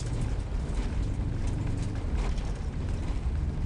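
Car engine running under load with road noise as the car drives along a dirt track, heard from inside the cabin: a loud, steady low rumble.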